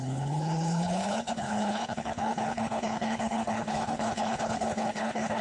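Off-road 4x4's engine revving up over about two seconds and then held at high revs under full load as it climbs a steep dirt bank, the note pulsing rapidly.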